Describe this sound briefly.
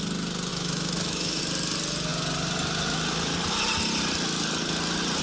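Go-kart engine running under load, its pitch rising and falling again and again as the throttle opens and closes through the corners.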